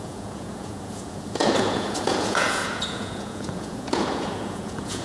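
Tennis ball struck by rackets in a rally on an indoor hard court: a serve about one and a half seconds in, then returns every second or so, each a sharp pop. A short high squeak sounds just after the second hit.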